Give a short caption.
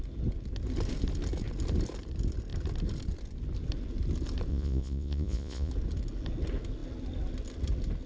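Downhill mountain bike riding fast over a rough dirt trail: a continuous rumble of tyres on dirt and roots, with constant rattling and sharp clatters from the bike and wind noise on the microphone.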